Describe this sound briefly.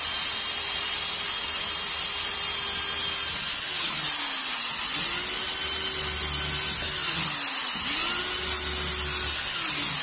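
Corded electric hand drill running on freshly replaced carbon brushes, its motor whine rising and falling in pitch as the trigger is eased and squeezed.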